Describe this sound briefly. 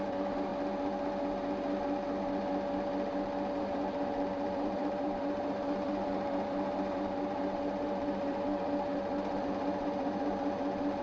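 Cine film projector running: a steady mechanical whir with fixed tones that does not change.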